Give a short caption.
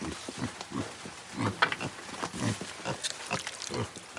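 Several black piglets grunting in many short, separate sounds.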